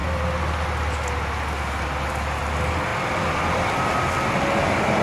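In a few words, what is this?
traffic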